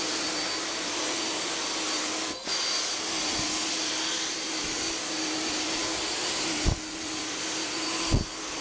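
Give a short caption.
Electric 'Volkodav' cold fog generator running steadily, its blower motor hissing and humming as it sprays insecticide mist, with a few dull low thumps scattered through.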